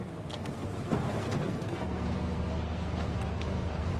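Truck engine running steadily, a low drone heard from inside the cab, with a few light clicks in the first second or so.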